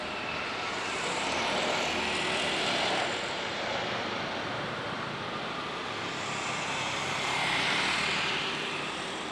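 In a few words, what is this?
jet engine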